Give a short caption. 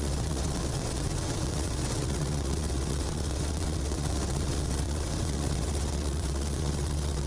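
Citabria light aircraft's engine and propeller running at steady power in flight, a loud even drone heard from inside the cockpit.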